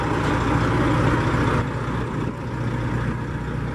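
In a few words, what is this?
truck engine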